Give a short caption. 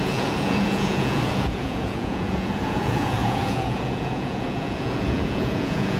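New York City Subway train of R142-family cars pulling into an underground station: a steady loud rumble of wheels and traction motors on the rails.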